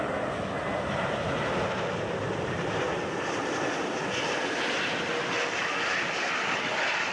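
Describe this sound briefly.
Airbus A380's four Rolls-Royce Trent 900 turbofans on final approach to landing.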